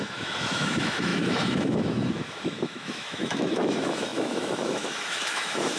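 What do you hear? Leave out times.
Steam locomotive passing with a train.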